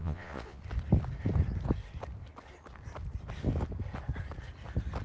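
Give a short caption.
Footsteps on a dirt and gravel track, carried with the moving camera, with irregular low thumps and rumble throughout.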